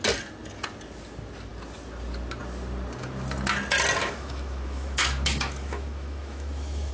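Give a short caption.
Scattered clicks, taps and scrapes of small plastic and metal parts as a laptop cooling pad's fan is worked apart with a small screwdriver.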